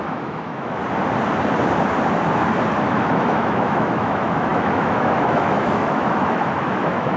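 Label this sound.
road traffic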